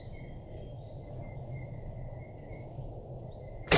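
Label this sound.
compound bow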